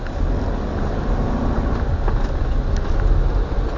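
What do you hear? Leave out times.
Car driving on a rain-soaked road, heard from inside the cabin.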